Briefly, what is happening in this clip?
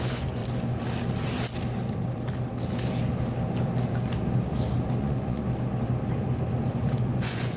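A steady low mechanical hum, with scattered sharp clicks and scrapes from a spoon and fork working food on a plate while eating.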